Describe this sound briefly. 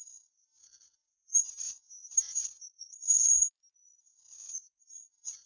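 Cedar waxwing calling.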